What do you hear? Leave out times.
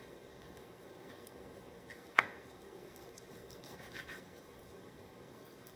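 Chef's knife slicing raw pork belly on a wooden cutting board: soft cuts and scrapes of the blade.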